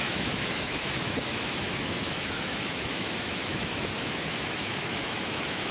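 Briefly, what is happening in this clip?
Steady rush of fast-flowing floodwater, a dense even hiss of churning water.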